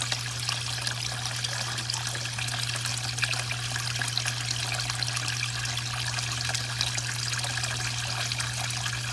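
A stream of water pouring into a small garden fish pond, splashing steadily on the surface, with a steady low hum underneath.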